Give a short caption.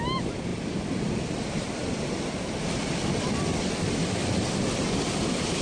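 Sea surf rushing and breaking in the shallows, with wind buffeting the microphone.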